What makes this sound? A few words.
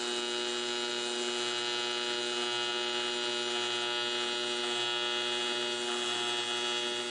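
TIG welding arc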